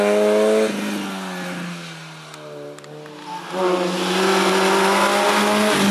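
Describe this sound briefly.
Citroën Saxo race car's engine revving hard through a cone slalom. Its pitch climbs and drops again and again as the driver accelerates and lifts between the gates.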